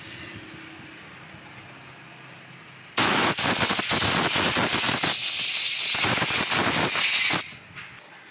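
Compressed-air blow gun blasting into a motorcycle carburettor's float bowl to clear out dirt. A loud, rough hiss starts about two and a half seconds in and cuts off sharply some four and a half seconds later.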